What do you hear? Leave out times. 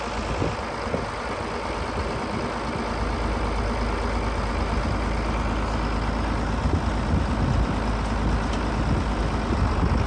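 John Deere 4010 tractor's six-cylinder engine idling steadily.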